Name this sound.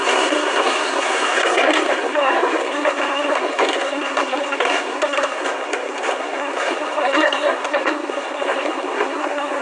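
motor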